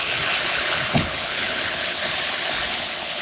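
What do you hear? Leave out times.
Rice and vegetables sizzling steadily in a wok while being stirred.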